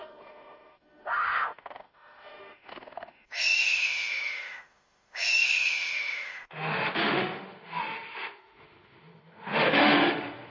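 A cougar growls in a few short snarls, then a red-tailed hawk gives two long, high, falling screams, then a tiger growls low and loud in several bouts, the loudest a little past the middle of its run.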